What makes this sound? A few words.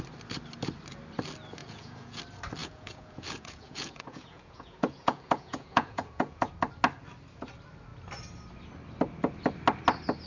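mortar and pestle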